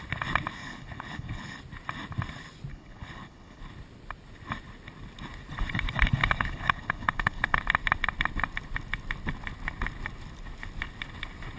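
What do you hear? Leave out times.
Fly reel's click ratchet clicking rapidly in spells as line is wound in or pulled off while a hooked brown trout is played on a bent fly rod.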